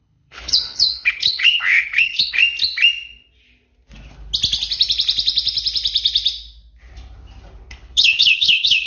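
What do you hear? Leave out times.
Black-winged myna (jalak putih) singing.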